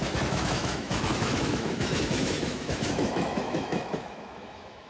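A BCNAM freight train's covered wagons rumbling and clattering past at close range, their wheels knocking over the rail joints. About four seconds in the tail of the train, with its brake van, goes by and the sound dies away.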